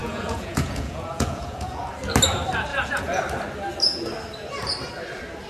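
A basketball bouncing on an indoor court floor, echoing in a large gym: a few dribbles in the first half, the loudest about two and a half seconds in. Sneakers give a couple of short high squeaks on the floor later on.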